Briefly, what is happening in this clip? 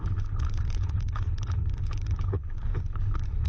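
Wind buffeting the microphone of a camera mounted high on a sailing dinghy's mast: a loud, steady low rumble with scattered faint clicks.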